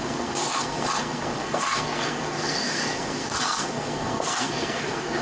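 Purple pastel stick scratching across pastel paper in about five short, separate strokes as the onion shape is hatched in.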